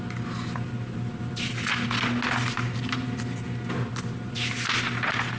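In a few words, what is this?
magazine pages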